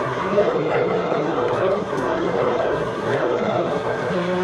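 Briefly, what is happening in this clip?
Car driving along a paved road, heard from inside the cabin: steady tyre and road noise with the engine running.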